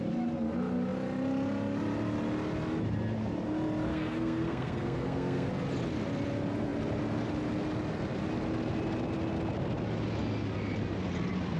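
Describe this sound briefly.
Off-road buggy engine revving hard as it is driven.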